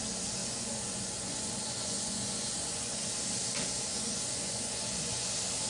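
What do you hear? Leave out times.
A Bikkura Tamago bath ball fizzing steadily as it dissolves under water, held in a hand in a basin, with a couple of faint ticks from the water.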